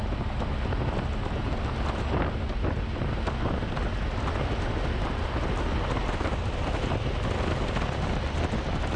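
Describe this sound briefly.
Heavy wind buffeting the microphone of a car at track speed, with the Audi S5's engine running underneath.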